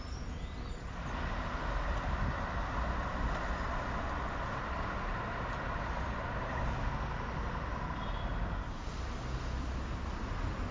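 City street traffic: a steady low rumble, with a louder rushing noise from about a second in to about nine seconds in, as a vehicle passes on the street below.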